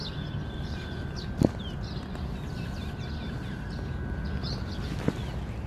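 Small birds chirping over and over, with a faint steady high tone under them. Two sharp clicks stand out, one about one and a half seconds in and a smaller one near five seconds.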